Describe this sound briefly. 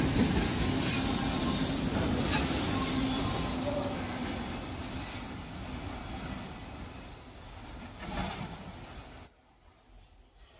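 Railroad cars rolling past on the mainline: a steady rumble of steel wheels on rail with scattered sharp clicks.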